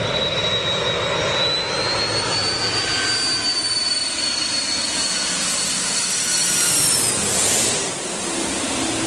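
Twin-engine jet airliner passing low overhead on final approach with its landing gear down, its engines giving a steady rush with a high whine. The whine climbs slightly as the jet closes in, peaks as it passes over about seven and a half seconds in, then drops in pitch and fades a little as it moves away.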